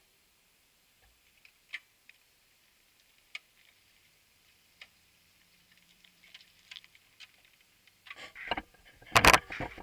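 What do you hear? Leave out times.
Sharp knocks and clatter of something being handled close to the microphone, in two bursts.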